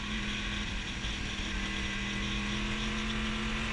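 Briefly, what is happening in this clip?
2015 Yamaha R1's crossplane inline-four engine, heard from on the bike, its pitch rising and falling again and again as it accelerates and rolls off through bends.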